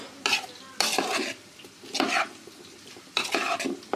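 Crisp chopped lettuce being tossed in a large bowl with a metal spoon, in about five separate rustling, crunching strokes, with the spoon now and then scraping the bowl.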